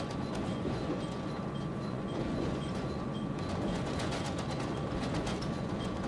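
Inside a KiHa 31 diesel railcar running along the line: a steady rumble of engine and wheels on rail, with a thin steady whine and a light regular ticking.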